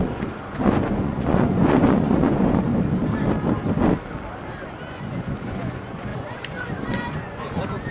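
Wind buffeting the microphone, loud for about the first four seconds and then dropping away, leaving a crowd of spectators talking and calling out.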